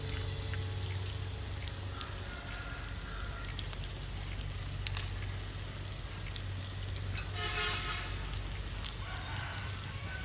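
Sliced meat sizzling on a griddle plate over a portable gas stove, a steady frying hiss with scattered crackles and pops. A short pitched sound stands out briefly about seven and a half seconds in.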